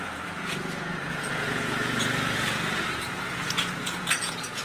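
A motor vehicle's engine passes by, swelling to a peak about two seconds in and then fading. In the second half come a few sharp clinks, from bottles and broken glass being handled on the floor.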